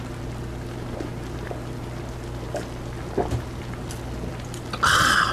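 A man drinking makgeolli in long draughts from a plastic jug: a few faint gulps, then a short, breathy exhale about five seconds in.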